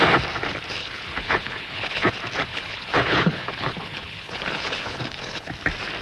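Irregular dry crackling, scraping and clicking: dung beetles scrambling over a dung ball and the soil, heard close up. The strokes come unevenly, a few standing out louder than the rest.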